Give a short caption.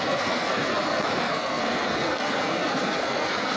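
Steady rush of the Ravi River in flood, fast-moving floodwater running high and wide.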